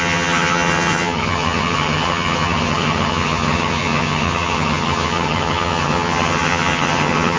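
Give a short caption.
Cummins 4BT four-cylinder turbo diesel in a 1982 Ford F-150 idling steadily.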